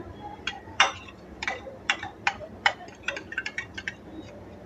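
Metal spoon tapping and scraping against a small bowl and a plate as water is spooned onto marinated chicken: a string of light, irregular clicks that come faster about three seconds in.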